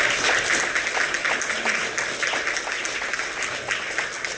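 Audience applauding: a dense patter of many hands clapping, loudest at the start and easing off a little toward the end.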